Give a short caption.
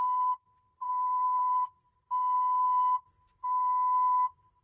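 A test record's balance-test band playing through loudspeakers.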